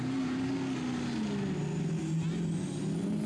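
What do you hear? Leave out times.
Two diesel pickup trucks at full throttle in a drag race, their engine note climbing and dropping back several times as they pull through the gears.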